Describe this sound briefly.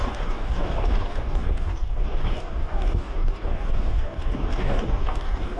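Lifted Nissan R50 Pathfinder crawling over rocks: a steady low rumble from the running vehicle, broken by scattered knocks and clunks from tyres and suspension meeting rock.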